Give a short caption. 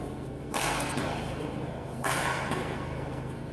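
Badminton racket strikes on a shuttlecock during a doubles rally.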